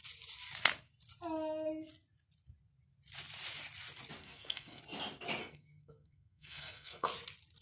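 Clear plastic wrapping crinkling and rustling in several bursts as a ring light and its small plastic mounting parts are handled. There is a sharp click about half a second in, and a short steady humming tone just after it.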